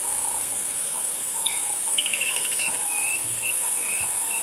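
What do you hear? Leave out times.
Bush ambience: a steady high insect buzz.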